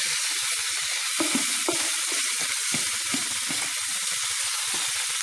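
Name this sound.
frying food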